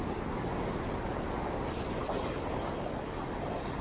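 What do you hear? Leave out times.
Steady rumbling noise of a bicycle ride among city traffic, with wind on the microphone.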